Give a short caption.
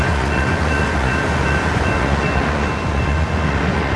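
Railroad grade-crossing warning bell ringing steadily over a constant low rumble.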